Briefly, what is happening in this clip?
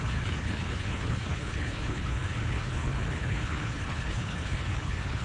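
Weight-shift ultralight trike in cruise flight: its engine runs at a steady drone under heavy wind rushing over the wing-mounted microphone.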